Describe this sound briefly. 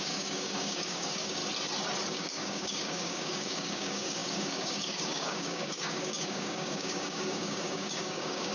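Chopped onions sizzling steadily in hot oil in a kadhai, stirred with a spatula that scrapes against the pan a few times.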